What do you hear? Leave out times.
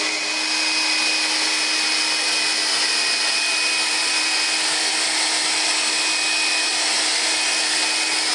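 Vax Air Cordless upright vacuum cleaner running on its battery, its motor humming steadily as it picks up scattered grains and dust from a tiled floor.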